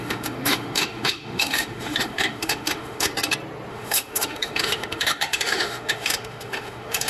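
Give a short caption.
Irregular light metallic clicks, taps and scrapes as parts are worked and fitted by hand inside an aluminum Powerglide transmission case during reassembly.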